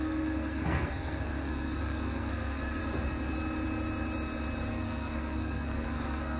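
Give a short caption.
Crane engine running steadily with a low hum while hoisting a load, with a few brief knocks.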